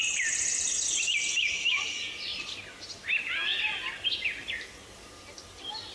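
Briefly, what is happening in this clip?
Birds chirping in quick, short downward-sweeping notes, repeated over and over.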